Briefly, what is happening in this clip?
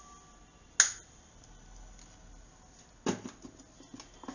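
Stainless steel mixer-grinder jar being lidded and seated on a Preethi Zodiac mixer grinder base.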